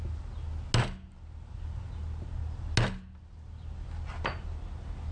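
Hammer striking a metal hole punch through masking tape into a wooden block, cutting out tape discs: two sharp blows about two seconds apart, each with a short ring, and a lighter knock near the end.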